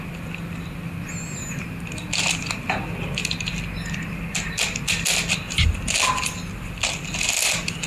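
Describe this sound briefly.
Plastic 9×9 puzzle cube being turned by hand: its layers clack and click in irregular bursts, with short pauses between turns.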